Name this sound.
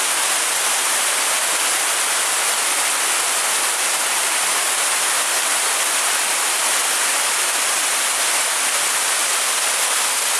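stream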